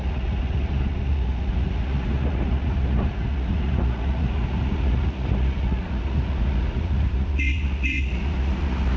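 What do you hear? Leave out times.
Steady low road and engine noise from riding a motorcycle along a highway.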